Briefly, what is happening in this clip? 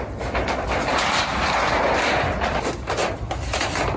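Thin titanium sheet of a roll-up wood-stove flue pipe crinkling and rattling as it is bent and rolled by hand, in repeated swells of metallic rustle.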